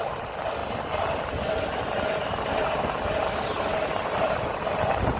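Motorcycle engine running steadily at cruising speed, with wind rushing and buffeting over the microphone.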